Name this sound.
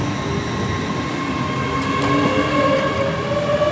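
train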